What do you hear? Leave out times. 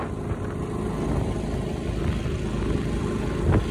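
Jon boat's 23 hp Vanguard-powered Backwater mud motor running steadily at speed under way, with a few short bursts of rushing noise over it.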